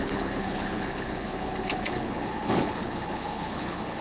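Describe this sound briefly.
Kia Sephia's engine idling just after being started, heard from inside the cabin.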